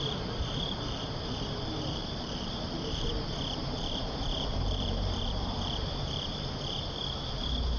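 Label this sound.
cricket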